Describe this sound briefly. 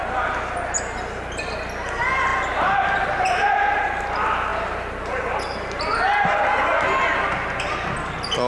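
A basketball being dribbled on a hardwood gym floor, with voices calling out in the gym.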